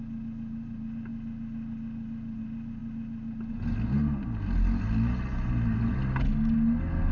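A Neon race car's four-cylinder engine idling steadily, heard from inside the cabin; about three and a half seconds in it revs up and down and then pulls hard as the car launches, with a sharp click near the end.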